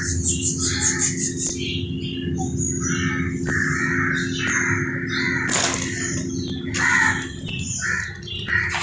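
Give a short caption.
Birds calling over and over in short, closely repeated notes, with a steady low hum underneath.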